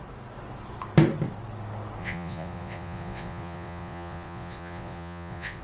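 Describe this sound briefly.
Spatulas knocking against plastic mixing bowls and pitchers of soap batter: a few sharp clicks.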